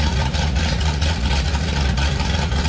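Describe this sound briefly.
Cammed 454 big-block Chevy V8 running steadily after its rebuild.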